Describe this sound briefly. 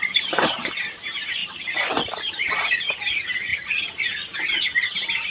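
A flock of young Muscovy ducklings peeping continuously in a dense, high chatter of many overlapping calls.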